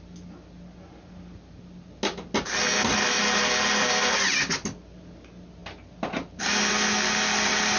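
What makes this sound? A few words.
electric screwdriver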